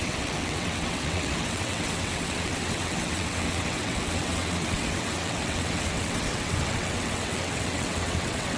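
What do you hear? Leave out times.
Floodwater in a rain-swollen creek rushing steadily over rapids.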